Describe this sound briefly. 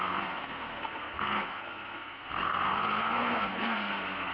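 Adventure motorcycle engine running on a gravel trail, rising and falling in pitch as the throttle opens and closes, with wind noise on the microphone. Several short, louder blasts come through.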